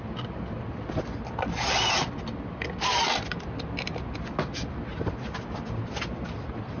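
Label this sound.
cordless screwdriver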